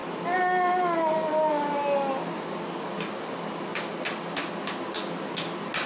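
A toddler's drawn-out, high-pitched vocal 'aah' lasting about two seconds, sliding slightly down in pitch. It is followed by a run of light clicks, about three a second, in the last few seconds.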